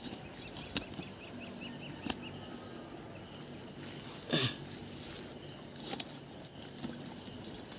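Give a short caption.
Insects chirping in a steady chorus of rapid, evenly repeated pulses.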